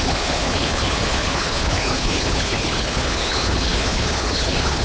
thin brook seeping among the trees. (roland r-07)